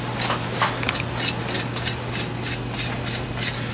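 Barrel nut of a DRD Paratus takedown .308 rifle being run down by hand onto the receiver threads, giving a steady series of light clicks, about three or four a second.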